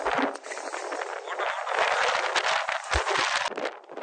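Metal shopping cart loaded with grocery bags rolling over concrete and asphalt, its wheels and wire basket rattling in a dense, steady clatter.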